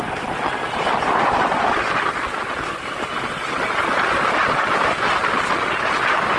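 Wind rushing over the microphone of a moving scooter, mixed with road and traffic noise, swelling a little in the second half.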